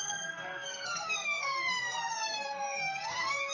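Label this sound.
police siren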